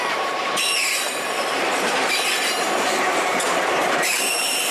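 Railroad passenger coaches rolling past close by: a steady loud rumble and clatter of steel wheels on the rails, with high wheel squeal from about a second in.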